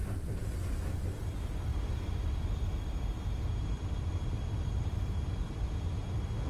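Large ship's machinery running: a steady deep rumble with hiss, and a faint thin high whine from about a second in until near the end.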